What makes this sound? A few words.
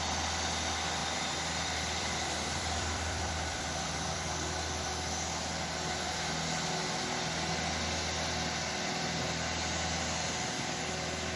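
tractor engine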